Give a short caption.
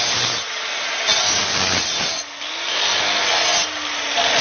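Angle grinder sharpening the edge of a long steel knife blade: a steady abrasive rasp with the motor's whine sagging and recovering as the disc is pressed on and lifted in repeated passes.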